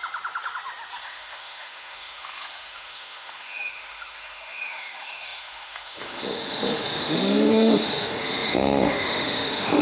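Outdoor ambience of birds chirping and insects trilling. About five and a half seconds in, an animal's low, pitched calls start, rising and falling in tone and getting louder.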